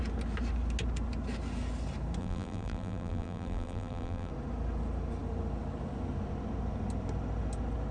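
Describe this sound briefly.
Car engine running low and steady at a standstill.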